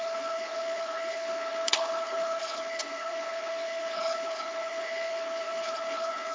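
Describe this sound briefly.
A steady mechanical whine from a running machine.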